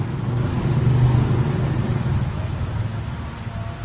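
Low rumble of a passing road vehicle's engine, swelling about a second in and then fading.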